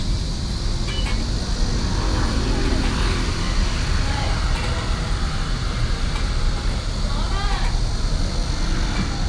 At the entrance to the mall, Cicadas, Traffic sound, trolley, Phone sound